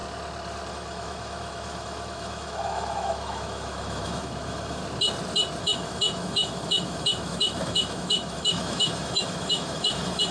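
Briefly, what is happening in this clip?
Kubota DC-105X combine harvester's diesel engine running steadily.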